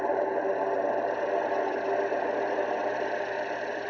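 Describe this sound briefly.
Loud, steady, distorted droning soundtrack.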